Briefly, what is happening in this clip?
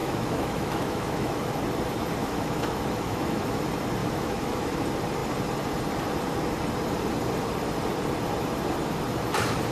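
1956 Warner & Swasey 3A saddle-type turret lathe running with a steady mechanical hum.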